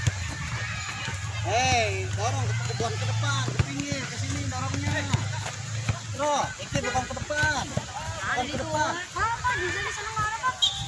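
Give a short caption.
Children's voices calling and shouting across a football pitch, with a few sharp knocks in between.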